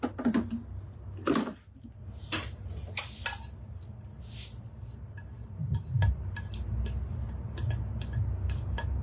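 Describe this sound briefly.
Clinks, knocks and scraping of a steel pot, a plate and a spatula against the metal Thermomix bowl as a spinach mixture is tipped and scraped in.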